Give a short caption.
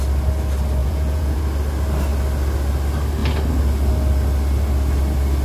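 Diesel engine of a Cat E120B hydraulic excavator running under working load as it digs and swings, a steady low drone.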